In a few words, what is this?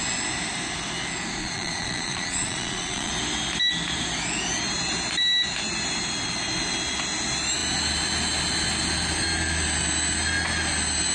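RC helicopter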